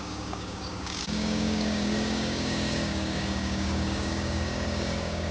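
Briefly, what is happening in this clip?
Handheld circular saw cutting boards.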